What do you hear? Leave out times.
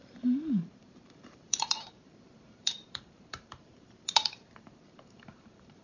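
Metal table knife scooping jam from a glass jar, clicking sharply against the glass about half a dozen times.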